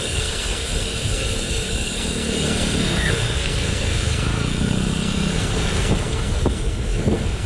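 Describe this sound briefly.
Steady wind and road rumble from riding a bicycle along a road.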